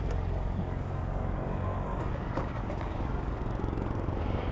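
Motorcycle engine running steadily while the bike is ridden along a road.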